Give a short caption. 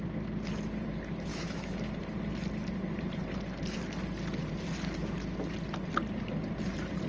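A boat engine running steadily at low revs, with scattered light clicks.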